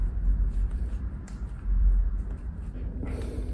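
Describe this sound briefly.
Scattered light clicks and taps of a scooter's metal throttle body and intake manifold being handled and wiped by hand during cleaning, over a low steady hum.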